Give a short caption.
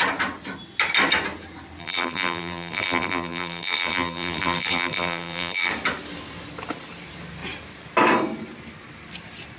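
Spanner tightening a nut on a threshing machine's steel frame.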